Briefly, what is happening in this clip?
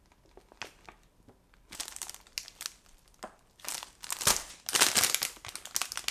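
Plastic and foil insulated grocery packaging crinkling and rustling as items are unpacked, in several separate bursts with short pauses between.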